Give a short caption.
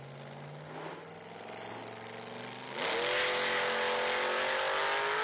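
Supercharged small-block Chevy V8 with an 8-71 blower in a drag truck, running at the starting line.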